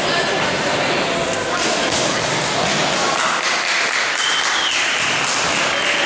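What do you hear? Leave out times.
Sound of a kickboxing bout in a sports hall: many voices shouting over one another, echoing, with repeated thuds from the fighters in the ring.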